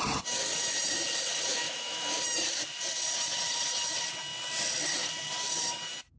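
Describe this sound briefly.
Power tools grinding brass razor handle scales in a run of short clips. A steady abrasive grinding hiss from a sanding belt against the brass comes first.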